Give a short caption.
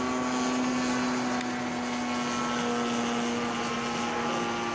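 Engine and propeller of a large radio-controlled Extra 330 aerobatic model plane in flight, the pitch shifting up and down with throttle and manoeuvres.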